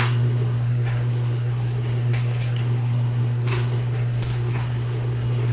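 A handful of computer mouse clicks, scattered and irregular, over a steady low electrical hum.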